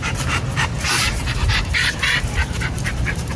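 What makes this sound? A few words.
dog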